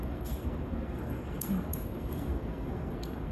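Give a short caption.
Metal chopsticks and spoon clicking against a ceramic dish of soup, with soft eating sounds.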